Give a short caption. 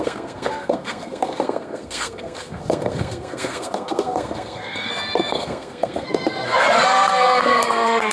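Soft tennis rally.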